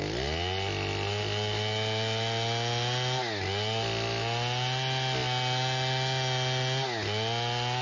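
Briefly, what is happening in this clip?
Stihl 070 chainsaw's single-cylinder two-stroke engine running at high revs under load, ripping lengthwise through a pine log.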